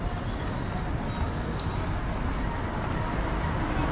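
City street ambience dominated by road traffic: a steady low rumble of passing vehicles, with a faint thin high whine coming in about one and a half seconds in.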